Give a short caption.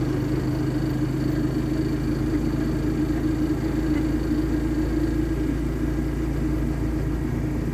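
A vehicle's engine and tyres droning steadily while it cruises along a paved highway, with an even, unchanging pitch.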